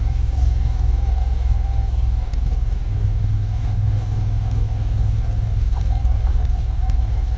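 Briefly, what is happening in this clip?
Moto Guzzi V7 Special's 853 cc air-cooled transverse V-twin running steadily, a loud, deep engine rumble with no sudden changes in pitch.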